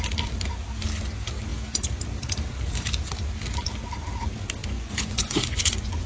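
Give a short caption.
Runny clear slime stretching and dripping from its tub, making faint, irregular sticky clicks and crackles.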